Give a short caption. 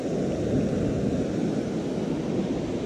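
Ocean surf washing in over a flat beach, a steady rushing noise, with wind on the microphone.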